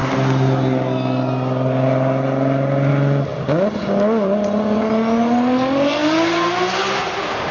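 Nissan Skyline R34 GT-R's twin-turbo inline-six revving hard, held at one high steady note for about four seconds. It then dips briefly and climbs in a long rising note as the car accelerates away, fading near the end. A few sharp cracks come right at the start.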